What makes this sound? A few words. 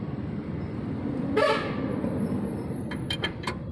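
vehicle horn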